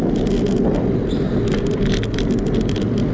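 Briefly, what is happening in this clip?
Steady wind rumble on the microphone of a bicycle-mounted action camera while riding along a paved path, mixed with tyre and road noise and many small clicks and rattles from bumps.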